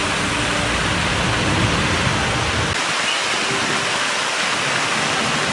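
Lake spray fountains splashing, a steady hiss of falling water. The low rumble underneath drops away about halfway through.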